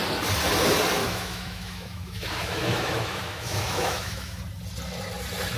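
Ocean waves washing onto a rocky shore, the rush of water swelling and falling in several surges, the loudest about half a second in.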